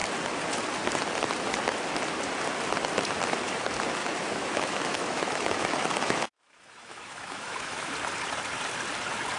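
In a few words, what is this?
rain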